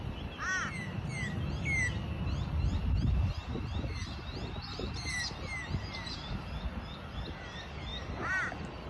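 Several birds calling: quick chirps and sweeping whistled notes, with a harsher call about half a second in and again near the end. Uneven low wind rumble on the microphone underneath.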